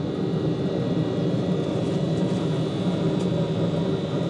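A steady mechanical drone with a hiss over it, unchanging in level and pitch.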